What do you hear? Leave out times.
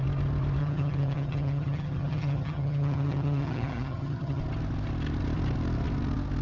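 ATV engine running steadily while towing a homemade log-skidder arch loaded with a pine log.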